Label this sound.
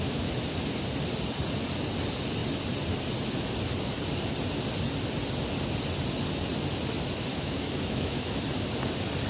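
knocks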